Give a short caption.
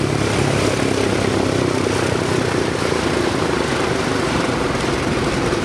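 Four Pratt & Whitney R-2800 radial piston engines of a Douglas DC-6A airliner running at taxi power as the aircraft rolls past, a loud steady propeller drone with a faint higher whine that slowly glides in pitch.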